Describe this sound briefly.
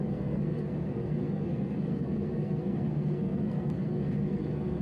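Airliner cabin noise while the plane taxis: the jet engines and cabin air make a steady low rumble with an even hum.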